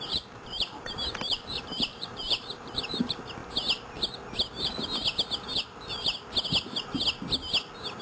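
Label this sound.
chicks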